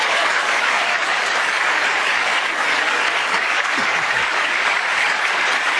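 Snooker audience applauding steadily, a sustained round of clapping for a successful escape from a snooker.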